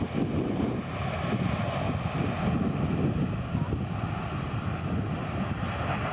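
Boeing 747-400's four turbofan engines running as the airliner rolls out on the runway after landing: a loud, steady jet rumble with a faint steady whine in it.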